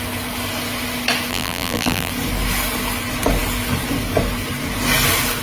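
Potatoes and pancetta frying in a pan, stirred with a utensil that knocks against the pan about five times, with a short louder burst of sizzling near the end.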